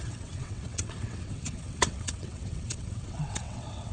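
Wood stove fire crackling: about seven sharp pops and clicks at irregular intervals over a low, steady rumble.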